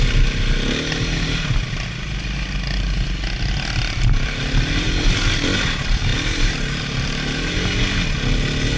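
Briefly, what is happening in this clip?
Dirt bike engine running on a rough trail, revving up and down continually as the throttle is worked, with frequent sharp knocks and jolts from the bumpy ground.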